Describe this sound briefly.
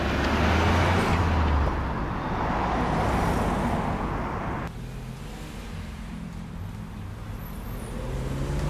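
Sports cars driving off and accelerating past, one after another.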